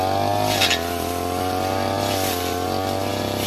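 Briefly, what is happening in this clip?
Stihl brush cutter engine running at lower speed.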